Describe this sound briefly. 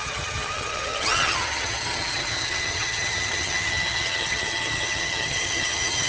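Traxxas TRX-4 Sport RC truck on rubber tracks driving, its electric motor and gearbox making a steady whine.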